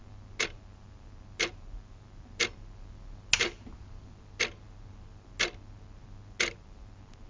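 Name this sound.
clock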